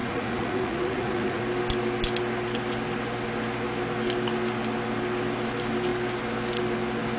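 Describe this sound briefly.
A steady machine hum made of several held tones.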